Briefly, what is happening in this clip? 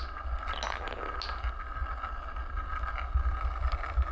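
Wooden balls rolling round and round a wooden funnel bowl: a continuous rolling rumble with frequent clacks as the balls knock into each other. It fades a little as the bowl empties.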